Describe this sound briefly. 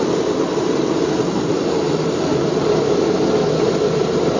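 Cotton candy machine running: its motor and spinner head whir at speed in a steady mechanical hum.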